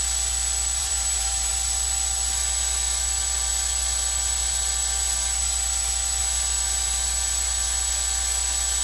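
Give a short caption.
Steady electrical hum and hiss with a thin high whine, unchanging throughout, with no sound from the arena itself.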